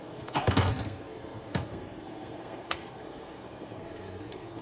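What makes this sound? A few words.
pot and spoon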